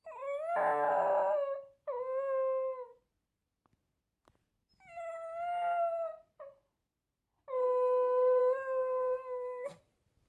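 A pet dog howling, four long howls held fairly level in pitch with short pauses between them. It is separation howling, set off by its companion dog leaving the house.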